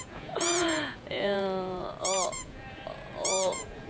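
A bird calling several times in short, high-pitched calls at irregular gaps of a second or more.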